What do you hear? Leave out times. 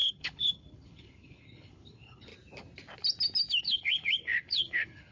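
Greater green leafbird (cucak ijo) singing in three bursts of rapid, varied chirps and whistles.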